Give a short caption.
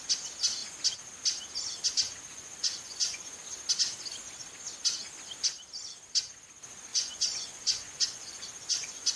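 Female chestnut-capped blackbird (garibaldi) calling over and over.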